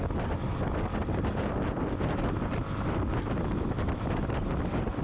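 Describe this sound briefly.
Heavy wind noise on the microphone from riding a Yamaha motorcycle at speed, with the motorcycle's engine running underneath.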